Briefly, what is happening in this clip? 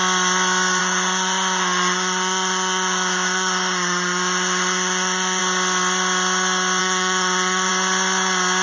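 Two-stroke petrol chainsaw running at steady high revs under load, cutting through an old tree stump low to the ground.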